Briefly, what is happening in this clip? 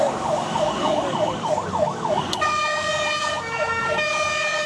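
Fire engine siren heard from inside the cab of a Magirus-Deutz 192D11 on an emergency run.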